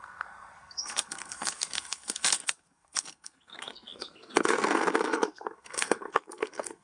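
Plastic bags of carp boilies rustling as the baits are poured into a plastic bucket, with runs of quick clicks as they land and a denser rush of pouring about four and a half seconds in.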